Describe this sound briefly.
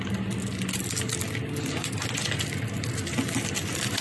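Clear plastic shrink-wrap being torn and peeled off a small cardboard album box: crinkling with scattered sharp crackles.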